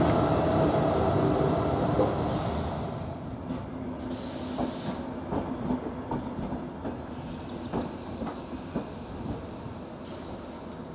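ČD Cargo class 363 electric locomotive running while shunting, with a steady electric hum. Then, after a cut, passenger coaches roll slowly in, their wheels clicking over rail joints, with a brief high hiss about four seconds in.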